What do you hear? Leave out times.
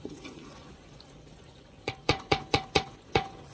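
Wooden spoon stirring a wet chicken curry in an aluminium pot.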